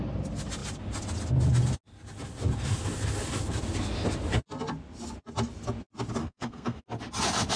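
Items being handled and set into a mini fridge: soft knocks and rubbing of plastic water bottles against the fridge shelves, in short clips cut together. A louder rustle comes about seven seconds in.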